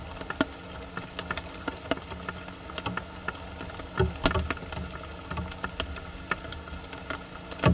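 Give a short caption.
Japanese raccoon dogs foraging close by in dry leaf litter: scattered irregular clicks and rustles.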